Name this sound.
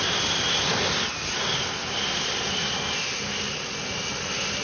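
jet engine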